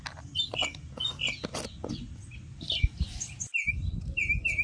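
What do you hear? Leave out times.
Small birds chirping, short high notes repeated in quick runs, over a low rumble with scattered clicks and knocks.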